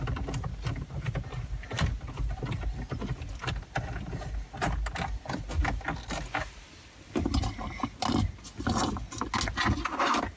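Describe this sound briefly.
Small metal clinks, clicks and rattles of a screwdriver and screws being handled while two 7 mm screws are driven back in to secure the dash head unit.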